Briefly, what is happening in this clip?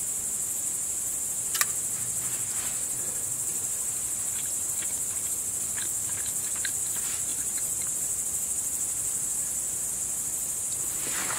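Insects chirring steadily in a high-pitched drone.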